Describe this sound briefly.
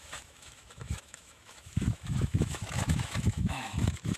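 Crinkling and rustling of a paper bird-holding cone being handled and folded.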